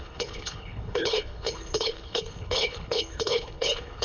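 A flat metal spatula scrapes and knocks against a dry metal kadai while dried red chillies are stirred and roasted without oil. The strokes come quickly, about three a second, and the empty pan rings briefly after each one.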